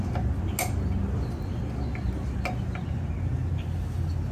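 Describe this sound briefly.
Scattered light metallic clicks and taps from a wrench being handled at a rear drum brake's bleeder valve, over a steady low hum.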